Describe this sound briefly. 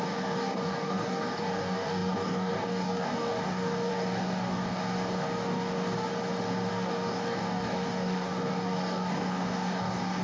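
Jet engines of a regional jet at idle heard inside the cabin: a steady hum with a steady whine running through it.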